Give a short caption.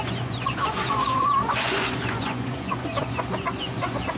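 Hen clucking and calling several times in short bursts.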